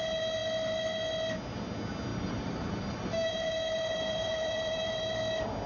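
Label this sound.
train horn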